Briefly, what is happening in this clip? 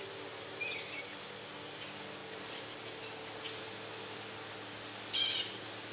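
Steady high-pitched insect chorus.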